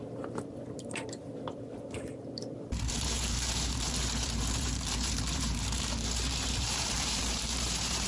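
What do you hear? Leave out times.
Hands in thin plastic gloves stuffing cut cucumbers with chili-flake and chive seasoning: the gloves crinkle and rustle, with wet crunching of the filling.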